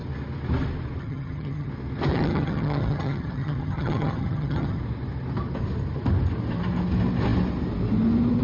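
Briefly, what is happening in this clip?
Automated side-loader recycling truck running.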